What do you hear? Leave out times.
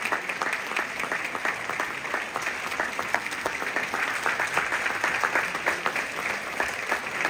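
Audience applauding a string orchestra's finished piece.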